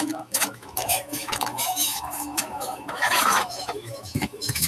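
Gloved hands handling a trading card and clear plastic card stands: a run of small clicks and taps, with a brief rustle a little past three seconds in.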